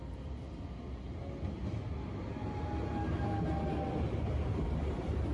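A tram running on rails: a steady rumble that grows louder, with a thin whine from the wheels or motor for a second or so in the middle.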